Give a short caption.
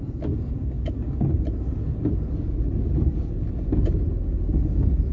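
Car driving slowly, heard from inside the cabin: a steady low rumble of engine and tyres on a rough road, with a few sharp clicks and knocks scattered through it.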